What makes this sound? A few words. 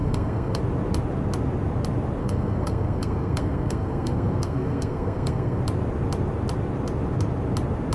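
ticking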